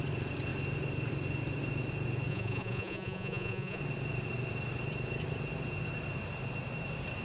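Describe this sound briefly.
Steady high-pitched insect drone, one unbroken tone, over a low even background hum, with a few faint short chirps scattered through.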